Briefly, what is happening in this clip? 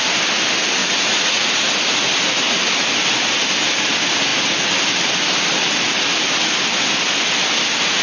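Steady rush of ocean surf washing onto a beach, swelling and easing slowly.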